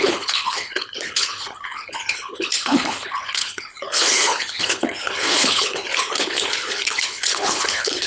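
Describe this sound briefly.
Close-up wet chewing and lip-smacking of a person eating fatty cooked meat, with many irregular sharp clicks and squelches.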